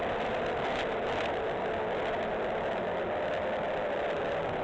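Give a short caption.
MCW Metrobus Mk2 bus running, heard from inside the passenger saloon: a steady engine and drivetrain rumble with a whine that falls slowly in pitch as the bus slows.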